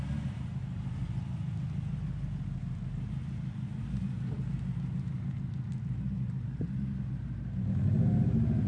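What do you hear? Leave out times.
Mk2 Volkswagen's engine idling close by, a steady low rumble as the car rolls slowly along.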